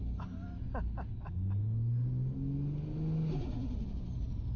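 Ford FG Falcon XR6 Turbo's 4.0-litre turbocharged straight-six accelerating hard, heard from inside the cabin. Its note and a thin turbo whistle climb together from about one and a half seconds in. At about three and a half seconds the throttle closes with a short rush of air, and the revs and the whistle fall away.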